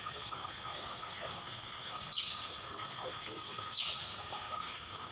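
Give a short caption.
Forest insects, crickets or cicadas, keeping up a steady high-pitched drone.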